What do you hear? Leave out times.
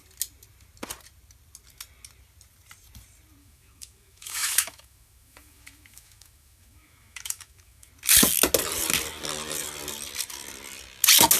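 Arc Bahamut and Maximum Garuda Beyblade tops spinning in a clear plastic stadium, clattering against each other in rapid clicks that thin out as they slow and stop. After a quiet stretch with a few light clicks.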